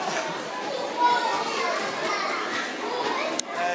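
Background chatter of children playing and people talking, with one sharp click near the end.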